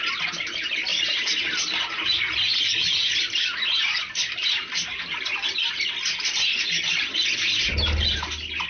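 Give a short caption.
Budgerigars chattering, chirping and squawking without a break, with a few low bumps now and then.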